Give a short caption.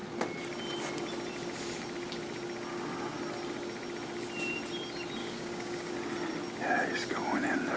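A steady low hum runs throughout.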